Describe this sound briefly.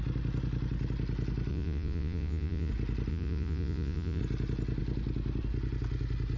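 BMW F900R's parallel-twin engine running while riding, a steady engine note over a constant rush of noise.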